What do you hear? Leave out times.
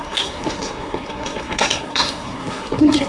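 Metal spoon and fork clinking and scraping against a plate in irregular, quick clicks while eating rice.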